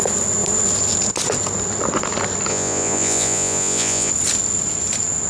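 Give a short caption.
An insect's steady high-pitched trill runs throughout, over a few sharp snaps and rustles of dry twigs being pushed aside.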